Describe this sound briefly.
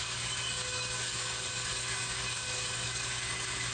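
Rotary tool on a flexible shaft running at a steady high whine as its bit carves an indent into a Micarta knife scale.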